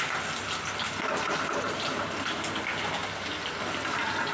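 Potato wedges frying in oil in an aluminium kadhai: a steady sizzle with scattered sharp crackles. The wedges are fried golden and are being scooped out with a metal spoon.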